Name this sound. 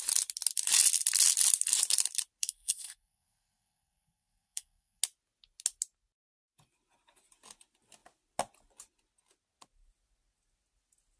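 plastic bag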